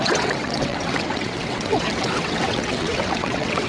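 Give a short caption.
Fast-flowing muddy river rushing steadily over shallow riffles.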